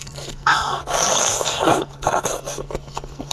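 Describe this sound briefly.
Close-miked mukbang eating of braised goat leg: wet biting and chewing with sharp lip smacks and clicks, and several longer slurping bursts as meat and marrow are sucked from the bone. A faint steady low hum sits underneath.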